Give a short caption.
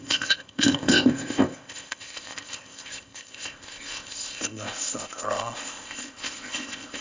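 Irregular metallic clinks, knocks and clatter of a gas valve, black iron gas pipe and a pipe wrench being handled and set down on a plywood floor.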